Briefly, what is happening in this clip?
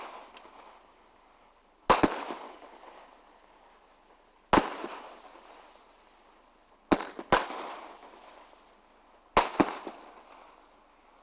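A 500-gram consumer fireworks cake firing shot after shot.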